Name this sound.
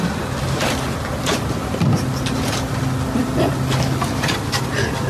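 taps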